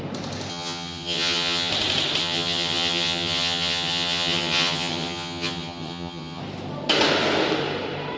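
Airsoft guns firing long full-auto strings, a fast clatter of shots that runs for several seconds. A second sudden loud burst comes about seven seconds in and tails off.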